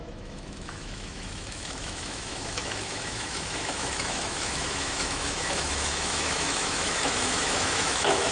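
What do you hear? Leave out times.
Novatec D042SB three-pawl rear hub freewheeling: a fast, steady buzz of pawl clicks as the spinning rear wheel coasts, after about 400 km of use.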